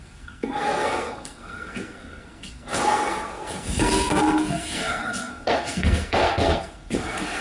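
A man breathing hard between exercises, with several loud breathy exhalations, then a few sharp knocks about five and a half to six and a half seconds in as the metal dip bars are set down on the foam floor mat.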